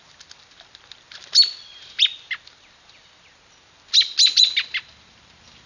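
Small songbird chirping close by: one loud chirp followed by two shorter ones, then a quick run of about five chirps a little past the middle.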